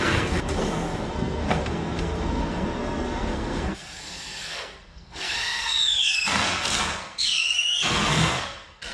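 A steady low rumble, then a power drill driving screws into plywood wall sheathing: two short runs of motor whine, each dropping in pitch as the screw drives in.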